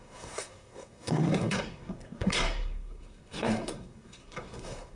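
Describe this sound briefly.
Cardboard box being pulled open and rustled.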